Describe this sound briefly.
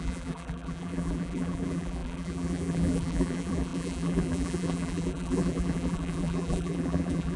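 Hattat 398 tractor's diesel engine running steadily under load while pulling a plough through fallow stubble.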